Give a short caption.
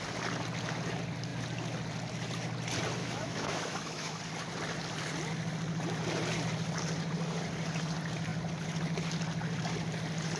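Small bay waves lapping and splashing against shoreline rocks, over a steady low hum.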